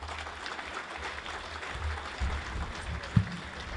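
Audience applauding, a steady mass of many hands clapping, with a single sharp low thump a little over three seconds in.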